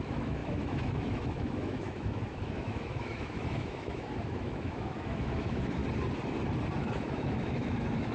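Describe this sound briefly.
City street traffic.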